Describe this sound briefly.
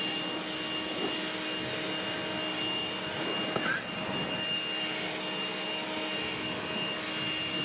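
Handheld dust blower running steadily, a rush of air over a constant high motor whine, blowing sawdust off freshly sawn boards on the sawmill.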